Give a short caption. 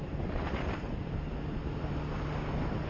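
Sport motorcycle's engine running steadily at road speed, mixed with wind noise rushing over the microphone.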